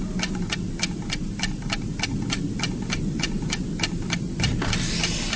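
A clock ticking steadily, about four ticks a second, over a low hum. The ticking stops near the end, and a short hiss follows.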